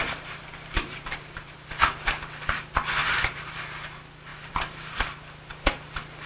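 Lion cubs scuffling and batting at objects in a cage: scattered knocks, clicks and short scratchy scrapes at irregular intervals, over a steady low hum.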